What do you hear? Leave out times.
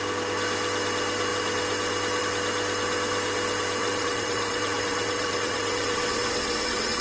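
Milling machine running steadily as a half-inch four-flute end mill takes light cuts in a cast iron piston, a constant machine hum made of several held tones.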